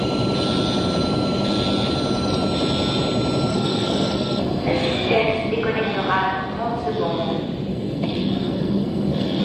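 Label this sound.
alarm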